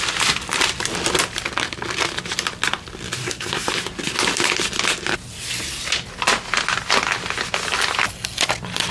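Paper packaging being handled: a card and sticker rustling as they go into a paper mailer, and a paper backing strip being peeled off, with many irregular sharp crinkles and crackles.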